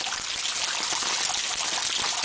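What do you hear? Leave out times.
Steady, heavy rain: a dense, even hiss of many drops falling, with no letup.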